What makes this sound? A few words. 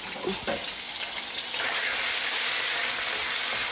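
frying chicken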